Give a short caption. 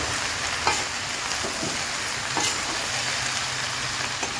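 Chopped bottle gourd sizzling in hot oil in a steel kadhai, with a steel spatula scraping and clicking against the pan as it is stirred.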